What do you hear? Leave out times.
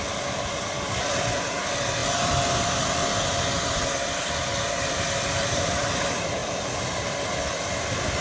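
Handheld hair dryer running steadily, a continuous rush of air with a motor whine, its sound shifting a little a couple of times as the strength and heat settings are changed.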